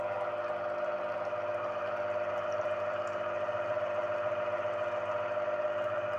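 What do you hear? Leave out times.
Electric citrus juicer motor running with a steady hum as a lemon half is pressed down onto its spinning reamer.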